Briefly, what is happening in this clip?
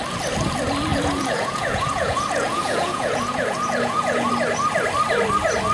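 A siren sounding in rapid yelps.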